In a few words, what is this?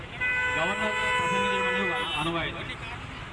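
vehicle horn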